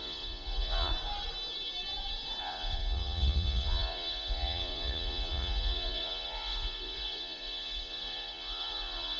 Collège Twinger, rue Ovide, Strasbourg, France - Alarm testing, collège Twinger, Strasbourg, FRANCE
Recording by the student, during an alarm test on friday morning, with ZOOM H2.
LATI Program 2017